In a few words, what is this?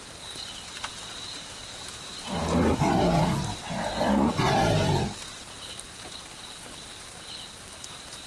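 tiger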